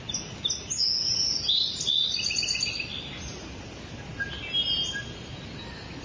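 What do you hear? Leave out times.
Birds chirping and calling in a jungle ambience.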